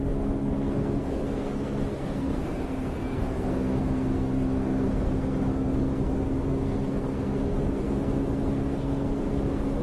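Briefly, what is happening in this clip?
Bajaj Pulsar N250's single-cylinder engine running at a steady highway cruise, its even drone mixed with wind and road noise at the rider's helmet.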